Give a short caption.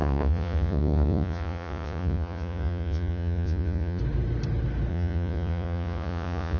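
Car engine and road noise heard from inside a moving car: a steady low drone that rises and falls slightly with the drive.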